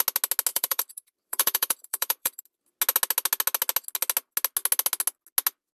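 Quick light hammer blows on a sheet-steel repair panel clamped over box tube in a vise, folding its edge over to 90 degrees. The strikes come in runs of about ten a second with short pauses between, and stop about a second before the end.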